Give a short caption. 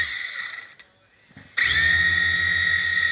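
Electric motor and spinning rotor of a large RC toy helicopter in flight, running as a steady high whine over a buzzing hiss.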